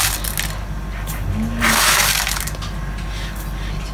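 Instant coffee granules scooped with a metal teaspoon from a foil pouch and tipped into a ceramic bowl: the foil bag crinkles and the granules rustle in two short bursts, at the start and about two seconds in, with small clicks of the spoon.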